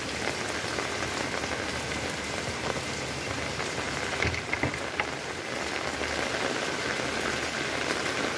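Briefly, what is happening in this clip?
Monsoon rain falling steadily on a paved lane, walls and rooftops, an even hiss throughout.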